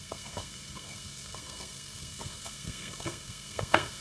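Chef's knife knocking on an end-grain wooden cutting board while cutting cooked chicken breast into cubes: a string of short knocks, the loudest two near the end.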